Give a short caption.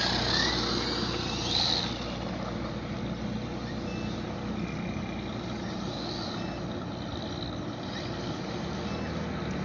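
Monster-tyre RC car's brushless motor whining as it accelerates, with its tyres churning and scattering gravel, over a steady low engine hum.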